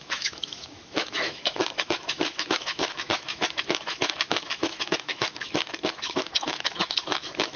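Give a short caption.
Close-miked eating of peanut sauce: a dense, steady run of wet chewing, lip-smacking and mouth clicks, with a spoon now and then stirring and scraping in a glass bowl.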